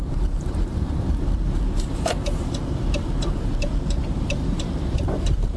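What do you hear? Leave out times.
Steady low rumble of a car driving, heard from inside the cabin, with scattered light clicks over it.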